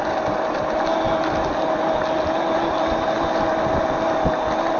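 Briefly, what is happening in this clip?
Electric scooter motor whining at a steady pitch while riding, over rumbling tyre and wind noise.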